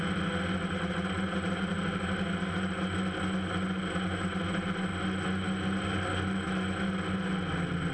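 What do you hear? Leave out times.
Multirotor drone's electric motors and propellers humming steadily.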